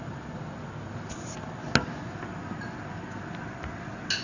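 Steady dull rush of a rain and hail storm heard from indoors, with one sharp tap about two seconds in and a short ringing clink near the end.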